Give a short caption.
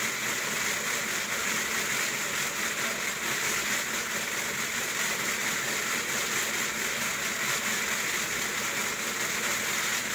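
Wooden slat mill running steadily under a trotting dog, a continuous, even mechanical noise from the turning slats.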